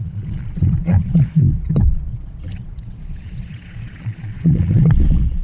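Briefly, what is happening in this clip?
Kayak paddling: the blades of a double-bladed paddle dip and pull through the water in repeated, uneven splashing strokes, alongside the Trak folding kayak's hull moving through the water, over a constant low rumble.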